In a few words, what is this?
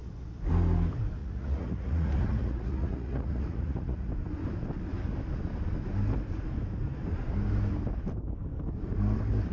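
scooter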